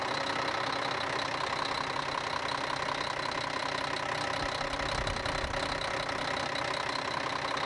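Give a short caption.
Volvo D12 inline-six turbo diesel in a 2000 Volvo semi idling steadily as it warms up after a cold start, with a constant high whine over the engine note.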